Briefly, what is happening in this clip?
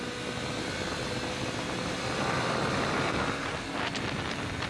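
Yamaha 150cc single-cylinder motorcycle engine running at a steady cruise, its pitch rising and falling a little with the throttle. Heavy wind noise on the microphone runs under it, and a few brief sharp noises cut in.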